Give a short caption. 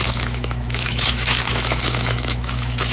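Thin clear plastic bags of diamond painting drills crinkling unevenly as they are handled and turned over.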